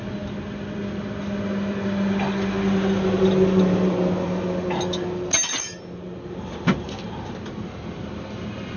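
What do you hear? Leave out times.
An 11 mm wrench clinking and ticking against the bolts as a new clutch master cylinder is tightened in place.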